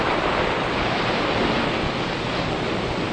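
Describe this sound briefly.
Steady rushing noise that slowly grows fainter, with no distinct strokes or tones.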